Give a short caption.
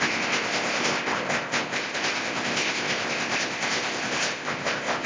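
Galvanized metal trash cans and a large plastic barrel beaten with drumsticks by a percussion ensemble.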